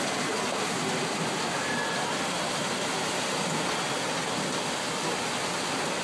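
Steady hiss of heavy rain pouring onto a flooded street, with rushing floodwater.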